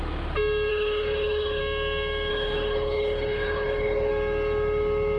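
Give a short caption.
U650 tractor's four-cylinder diesel engine running steadily under load while pulling a row cultivator.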